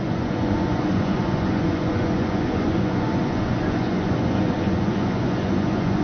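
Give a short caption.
Boeing 767-200ER jet engines running at idle thrust during taxi, heard inside the cabin: a steady rushing hum with a few faint steady whining tones over it and no change in power.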